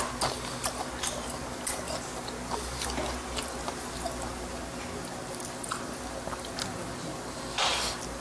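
A person chewing a mouthful of raw horse meat with kimchi, with scattered small clicks of metal chopsticks against a plate, the sharpest a little before the end.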